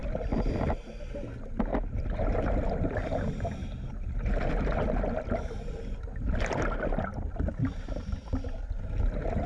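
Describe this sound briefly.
Scuba diver's breathing heard underwater.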